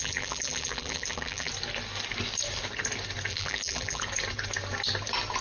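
Hot oil sizzling and bubbling around a malpua (flour-and-semolina batter fritter) deep-frying in a kadai, with irregular sharp crackles and pops.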